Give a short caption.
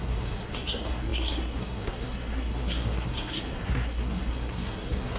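Duckling peeping.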